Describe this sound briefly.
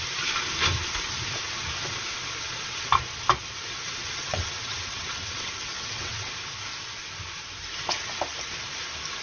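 Pieces of monkfish sizzling steadily as they brown in hot oil in a stainless steel frying pan.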